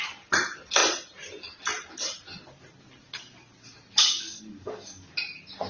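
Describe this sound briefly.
Eating by hand.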